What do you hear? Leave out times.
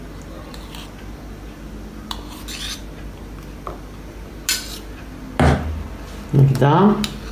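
Metal spoon and ladle clinking and scraping against each other and a steel saucepan while creamy pudding is spooned out: a few sharp clinks.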